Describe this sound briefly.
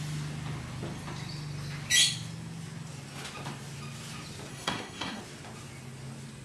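A steady low mechanical hum.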